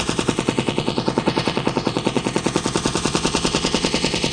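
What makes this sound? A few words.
helicopter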